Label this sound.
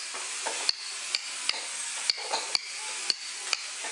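mallet and chisel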